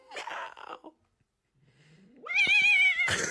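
An angry calico cat crying and hissing: a long, steady cry, a short hiss, then a low rising growl that swells into a loud wavering yowl and ends in a sharp hiss.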